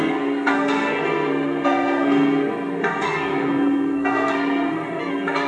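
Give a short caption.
The seven smaller bells of an eight-bell De Poli peal, tuned from D to C, swinging in full peal (a distesa) with flying clappers: a continuous stream of overlapping strikes over ringing tones, with no pause.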